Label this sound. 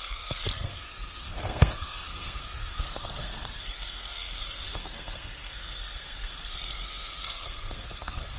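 loader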